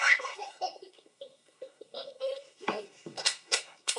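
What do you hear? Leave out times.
Toddler laughing hard in bursts while playing with a dog, with a few sharp clicks just before the first burst.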